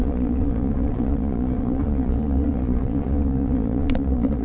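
Steady wind buffeting and road rumble on a bicycle-mounted action camera as the bike rolls over asphalt, with one short sharp click about four seconds in.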